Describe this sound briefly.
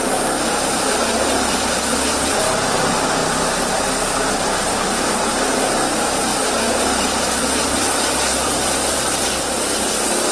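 Helicopter coming in to land, its rotor and turbine running steadily.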